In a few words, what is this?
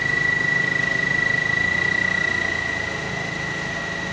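forklift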